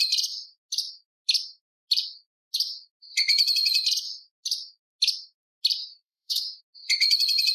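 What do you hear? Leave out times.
Orange-bellied leafbird (cucak cungkok) singing.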